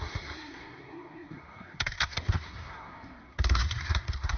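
Reenactors' flintlock muskets firing blank charges: a few scattered shots about two seconds in, then a ragged volley of many shots near the end.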